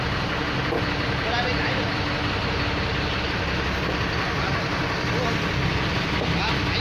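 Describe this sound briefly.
Steady outdoor background noise with a few brief clicks scattered through it, and faint voices.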